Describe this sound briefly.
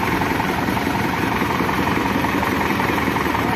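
Tata Motors pickup's engine running hard under load while the truck is stuck in mud.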